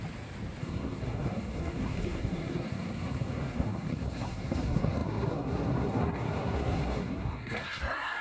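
Water rushing over a glass slide beneath an inflatable raft as it slides down, with wind buffeting the microphone. The steady rush breaks off just before the end.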